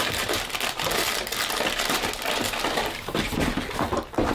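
Crinkling and rustling of plastic snack wrappers and the cardboard snack box being handled, with many small sharp crackles.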